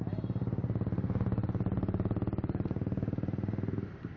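Motorbike engine running close to the microphone under throttle, a steady fast pulsing that swells, then eases off suddenly about four seconds in.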